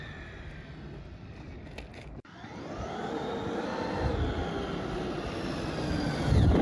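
Traxxas X-Maxx electric RC monster truck driving on asphalt, its brushless motor whining with tyre noise. The whine builds as the truck speeds toward the camera and is loudest as it passes close near the end, its pitch dropping as it goes by.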